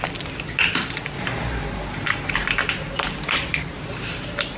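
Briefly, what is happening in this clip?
A small metal whisk beating a drink in a tall glass.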